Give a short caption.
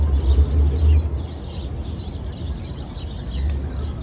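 City park ambience.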